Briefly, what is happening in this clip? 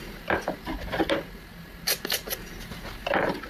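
Metal palette knife scraping and tapping through thick acrylic paint, spreading it on sketchbook paper and mixing it on a plastic palette, in a quiet run of short, irregular scrapes and clicks.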